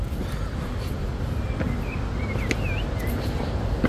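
A few faint bird chirps, short curling whistled notes around the middle, over a steady low outdoor rumble.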